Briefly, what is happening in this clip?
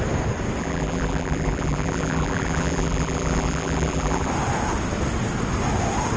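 Steady rush of wind and engine drone from a motorcycle cruising at road speed, buffeting a camera mounted behind the windscreen.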